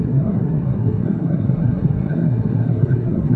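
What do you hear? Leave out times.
Airbus A330-200 cabin noise in flight: a steady, loud, low rumble of engines and airflow heard from inside the passenger cabin.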